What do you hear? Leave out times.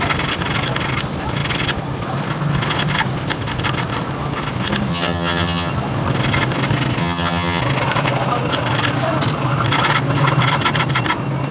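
A small hand file rasping on a tiny 18k gold earring held against a wooden bench pin, in short irregular strokes with small metallic clicks as the piece is turned. A steady low hum runs underneath.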